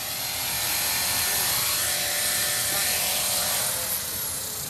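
Electric E-Sky King 2 RC helicopter's rotors and motor running, a steady loud whir with a thin high whine. Near the end there is a knock and the sound begins to die away.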